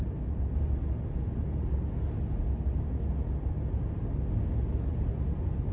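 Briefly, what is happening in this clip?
Steady low rumble of a car driving at road speed, heard from inside the cabin: engine and tyre noise on the road.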